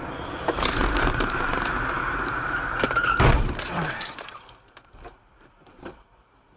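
Car tyres squealing under hard braking for about two and a half seconds, then one loud crunching impact as the car runs into the back of an SUV in a rear-end collision, followed by a few small clinks and rattles of debris.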